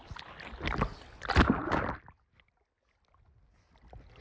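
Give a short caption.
River water splashing and sloshing right at the microphone, in three loud surges.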